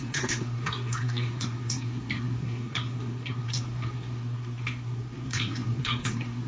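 Typing on a computer keyboard: quick, irregular key clicks, some louder than others, over a steady low hum.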